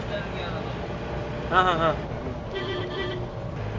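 Inside the cab of a Force Tempo Traveller van under way: a steady low drone of its diesel engine and road noise, with a brief burst of voice about halfway through.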